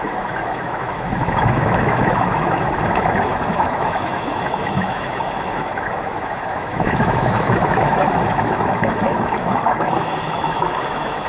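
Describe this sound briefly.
Scuba diver breathing through a regulator underwater.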